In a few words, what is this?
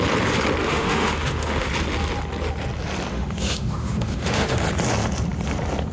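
tent fabric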